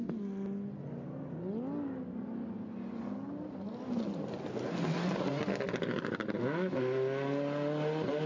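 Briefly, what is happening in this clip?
Autocross race car engines at full throttle, climbing in pitch and dropping back at each upshift, one car after another.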